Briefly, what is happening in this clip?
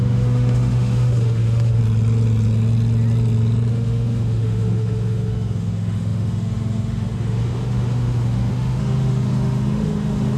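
Engine of a lifted, Jeep-bodied mud buggy running steadily as it churns through deep mud.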